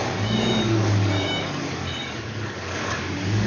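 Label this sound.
forklift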